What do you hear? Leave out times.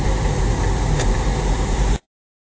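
Steady road and engine noise inside the cabin of a 2022 Chevrolet Captiva on the move, a low rumble with tyre hiss.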